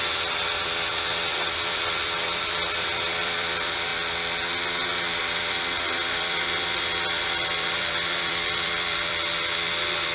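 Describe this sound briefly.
Synchro-feed aluminum MIG welding arc buzzing steadily as the robot torch lays down a bead of wire.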